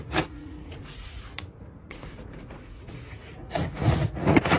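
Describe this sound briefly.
Hands handling cardboard boxes and printed paper packing tape: uneven bursts of rustling, scraping and rubbing as the tape is pulled and pressed down onto the box.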